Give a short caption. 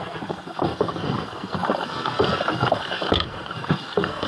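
Turbulent river water heard from underwater through a camera housing on a capsized kayak.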